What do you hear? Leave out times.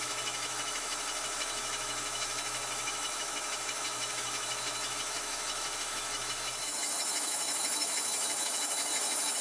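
A Kearney & Trecker horizontal mill feeding a brand-new slitting saw blade steadily through an aluminum water neck: a continuous, even cutting sound.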